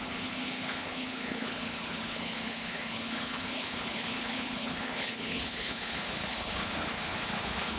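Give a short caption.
Hot-water extraction carpet cleaner working carpet through its wand.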